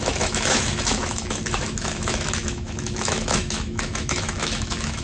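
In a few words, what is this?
chip bag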